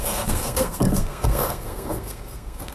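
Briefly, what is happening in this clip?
Cardboard box flap being handled and lifted open.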